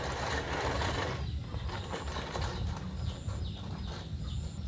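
Manual reel push mower being pushed through grass: a rush of cutting noise in the first second or so, then a run of quick, rhythmic clicking from the spinning reel and wheels.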